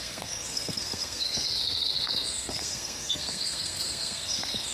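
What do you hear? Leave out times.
Songbirds singing in woodland.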